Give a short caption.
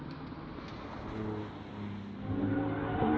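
BMW GT3 race cars passing at speed one after another, engines pulling up through the gears with quick shifts, the pitch dropping as each one goes by.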